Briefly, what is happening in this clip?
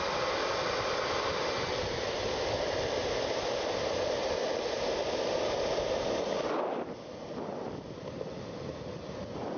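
Longboard wheels rolling fast on asphalt, with wind rushing over the microphone.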